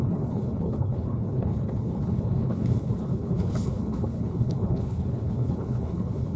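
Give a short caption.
Steady low road and engine rumble of a moving car, heard from inside the cabin.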